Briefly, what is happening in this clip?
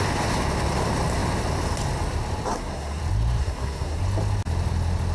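Low, uneven rumble on the microphone of a camera carried along a woodland path, with a few light clicks of footsteps and twigs.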